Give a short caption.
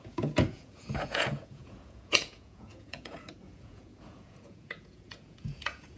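Slime being squished and pressed by hand: irregular sharp clicks and small pops.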